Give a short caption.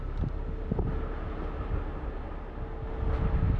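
Heavy diesel tow truck idling with a steady low rumble.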